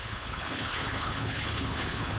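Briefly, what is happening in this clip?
A road vehicle passing.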